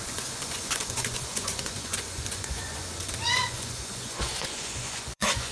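Coconut milk simmering at the boil, with a steady low bubbling and scattered pops. A short, high animal call sounds once about three and a half seconds in, and a sharp knock comes near the end.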